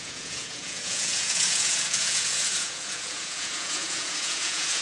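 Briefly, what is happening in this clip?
LEGO train running on plastic track.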